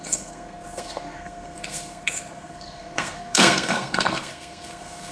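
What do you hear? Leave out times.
Metal utensils clinking and scraping against dishes and pots, irregular, with a few louder knocks.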